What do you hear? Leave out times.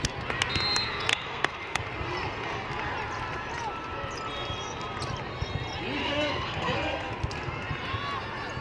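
Volleyball hall ambience: a steady hubbub of spectators' voices with volleyballs being struck and bouncing, sneakers squeaking on the court, and several short whistle blasts from the courts.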